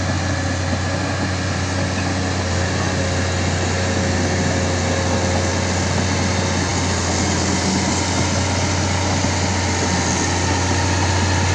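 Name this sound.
excavator engine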